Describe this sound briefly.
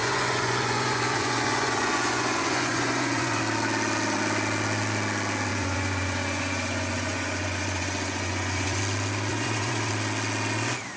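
John Deere 4440 farm tractor's six-cylinder turbo-diesel running at full throttle under heavy load as it drags a weight-transfer pulling sled. The engine note holds steady.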